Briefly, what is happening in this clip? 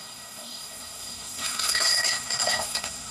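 Dishes and metal utensils clinking and rattling in several short bouts, with quiet gaps between.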